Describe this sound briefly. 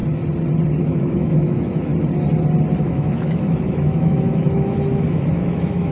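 Steady jet-engine and cabin drone heard from inside an Airbus A319 cabin beside the wing, with a pulsing note over the low hum.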